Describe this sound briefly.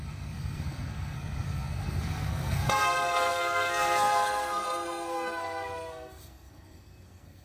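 Diesel freight locomotive horn sounding a series of blasts over a low rumble as the train approaches.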